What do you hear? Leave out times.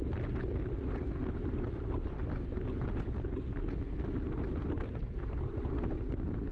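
Loud, steady wind buffeting on the microphone of a camera riding on a racing bicycle at race speed, with frequent small knocks mixed in.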